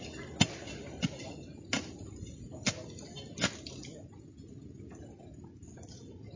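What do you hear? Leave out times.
A stick jabbing and scraping into stony soil while digging out a hole.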